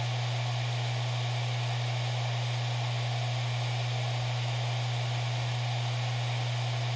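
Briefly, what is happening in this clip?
Maxtor MaXLine Pro 500 four-platter 7200 RPM hard drive spinning steadily: a constant hum at its spindle speed under an even whirring hiss. There are no seek clicks.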